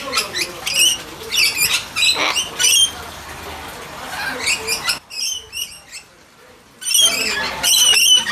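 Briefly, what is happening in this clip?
Wild birds calling with short, high chirps and squawks in three separate stretches with quiet gaps between.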